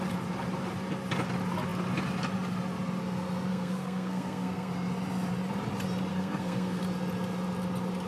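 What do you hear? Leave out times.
Hyundai crawler excavator's diesel engine running steadily under load as its bucket digs into a rocky hillside.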